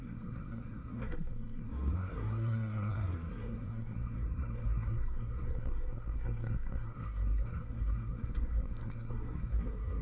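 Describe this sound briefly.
Rally car's engine heard from inside the cabin, running at low revs as the car rolls slowly.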